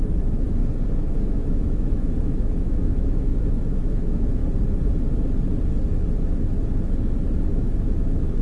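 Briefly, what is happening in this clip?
Automatic car wash machinery running with a steady low rumble.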